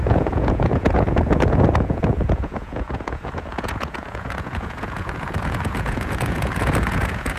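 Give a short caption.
Wind and road noise of a car driving at highway speed, with wind buffeting the microphone in dense crackles.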